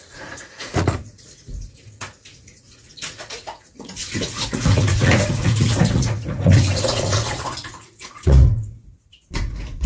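Kitchen tap running into a stainless-steel sink, with uneven splashing as hands work under the stream. A single sharp knock comes about eight and a half seconds in, the loudest sound.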